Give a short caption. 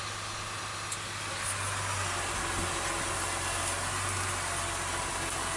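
New Holland TS115A tractor's diesel engine running steadily as it tows a four-bottom moldboard plow, heard from inside the cab.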